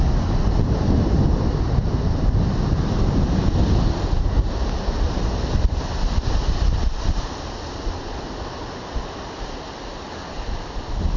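Sea surf breaking on a rocky shore, with wind buffeting the microphone. The low wind rumble is heavy for the first two-thirds, eases off, then picks up again near the end.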